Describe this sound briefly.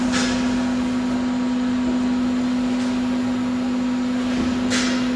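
Codi-Pack CODI-6004 oil filling line running, with a steady machine hum.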